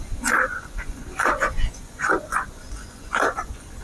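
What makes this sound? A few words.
plastic packet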